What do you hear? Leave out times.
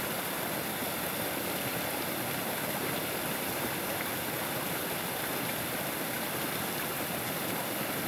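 Small woodland waterfall: creek water pouring steadily over a log-and-brush dam and splashing into a rocky pool.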